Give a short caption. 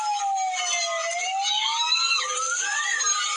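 A siren wailing slowly.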